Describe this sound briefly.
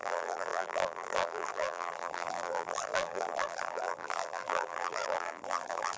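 A large pack of kennelled shelter dogs barking, yipping and whining all at once in a dense, continuous chorus that never lets up.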